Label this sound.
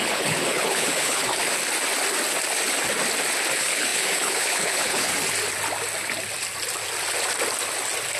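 sea waves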